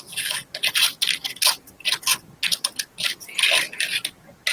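Light clicks and scrapes of small metal parts on a Stundenglass gravity hookah as a screw in one of its fittings is turned with a small tool: an irregular run of quick ticks.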